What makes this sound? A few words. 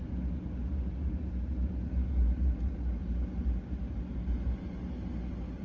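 vehicle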